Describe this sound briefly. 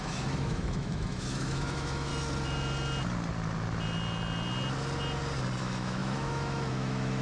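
Deutz-Fahr tractor's diesel engine working hard as the chained tractor pushes through deep snow, its engine speed rising and falling again and again with the load.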